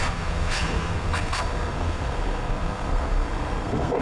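A few short scratching and rubbing sounds of hand work at a car's boot lid, spaced irregularly, with a small cluster near the end.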